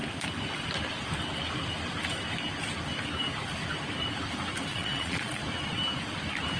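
Steady rain falling, with a few sharp clicks as a plastic sauce sachet is handled and squeezed. A faint high-pitched tone comes and goes in short pulses.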